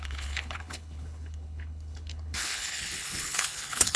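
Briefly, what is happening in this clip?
A car tyre slowly rolling over small objects and crushing them, in a run of short clips: a low engine hum under scattered crackles and cracks.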